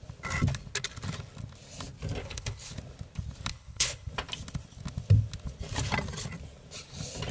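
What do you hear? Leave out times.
Wood fire of kindling sticks crackling and popping in a brick stove's firebox, an irregular run of small cracks and snaps.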